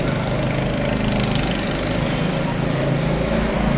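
A motor running steadily in the background: an even, unbroken drone.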